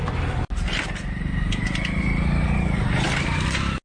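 A motor vehicle engine runs close by, growing louder in the middle along with a faint rising whine. The sound drops out for an instant twice.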